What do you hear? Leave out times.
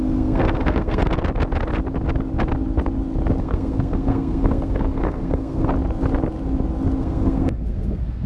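Bass boat's outboard motor running at speed, a steady drone under heavy wind buffeting on the microphone and repeated thumps as the hull crosses choppy water.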